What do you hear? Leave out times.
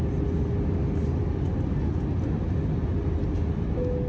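Steady cabin noise inside an Airbus A321-200 airliner: a deep, even rumble of engines and airflow, with faint hums that come and go over it.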